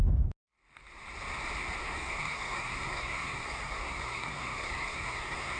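A deep boom dies away in the first half second. After a brief silence, a small rocky stream rushes steadily over stones.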